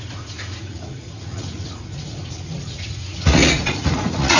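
Chapati cooking in a frying pan: a quiet steady background, then two short loud sizzles about three and a half and four and a half seconds in as oil is poured and spread over the flatbread in the hot pan.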